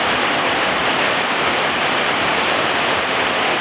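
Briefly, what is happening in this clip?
Heavy rain pouring down on garden plants and ground: a loud, dense, even hiss that holds steady without let-up.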